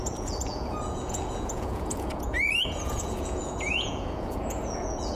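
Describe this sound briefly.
Small woodland songbirds calling: a busy mix of high chirps, short repeated notes and quick downward whistles over a steady low background hum.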